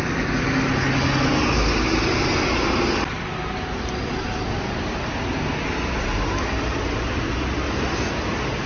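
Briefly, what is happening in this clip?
Street traffic.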